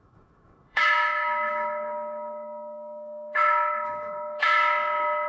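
Buddhist temple bell struck three times, once about half a second in and then twice close together a few seconds later, the middle strike softer. Each strike rings on in several steady tones that fade slowly.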